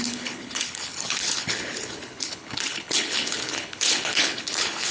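Plastic wrapping crinkling as it is handled, in short irregular crackles that are busier about three and four seconds in.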